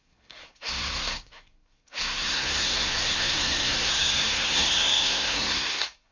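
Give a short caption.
Cordless drill boring through plywood held in a vise. There is a short trigger burst.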